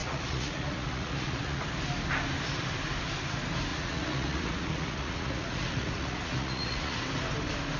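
Steady low mechanical hum with a rumbling background noise, unchanging throughout.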